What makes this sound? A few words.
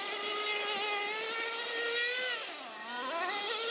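nitro RC engine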